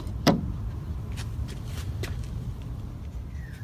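A sharp click about half a second in as a folding metal utility knife snaps onto a magnetic tool bar, followed by a few faint light ticks of metal against the bar.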